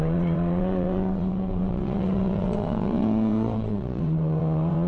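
Modified Peugeot 106 Quicksilver's engine pulling hard under acceleration, heard from inside the cabin; its note climbs steadily, drops sharply about four seconds in as it shifts up a gear, then climbs again.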